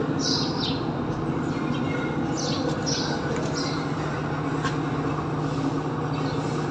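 Fiat 110 tractor's six-cylinder diesel engine idling steadily, with birds chirping several times in the first four seconds.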